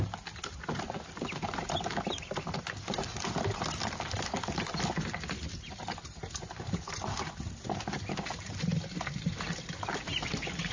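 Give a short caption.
A brood of ducklings scrambling and pattering over a plastic brooder ledge and bedding, giving many small taps and scratches, with soft peeping now and then.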